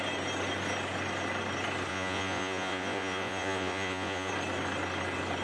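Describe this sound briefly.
Truck-mounted borewell drilling rig drilling with compressed air: a loud, steady din of the rig's engine and air compressor, the drill rattling in the rock, and air blowing the cuttings out of the bore.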